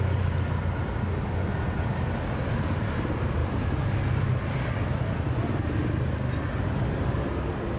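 Steady road traffic noise: the engines of passing vehicles running as a continuous low rumble.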